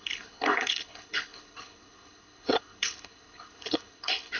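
Close-miked chewing of pizza: sparse wet mouth clicks and smacks with quiet gaps between them, the loudest about half a second in and near the end.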